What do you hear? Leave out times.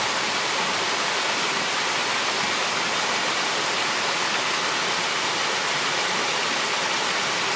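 Bigar waterfall: many thin streams of water falling from a mossy rock overhang and splashing into a pool, a steady rush that is bright and hissing with little low rumble.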